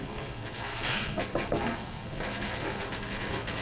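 A felt-tip pen writing words on paper: a quick run of short strokes of the pen tip on the sheet, over a faint steady hum.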